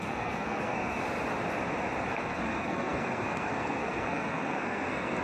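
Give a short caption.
Whitewater river rapids rushing steadily, a dense, even noise of churning water.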